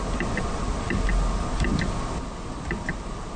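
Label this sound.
ticking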